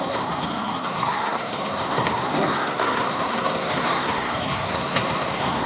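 Regner 'Emma' live-steam 0-4-0T model locomotive running along the track: a steady hiss laced with fast, fine ticking, with a sharper click near the end.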